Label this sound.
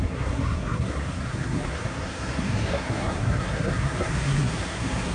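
wind and traffic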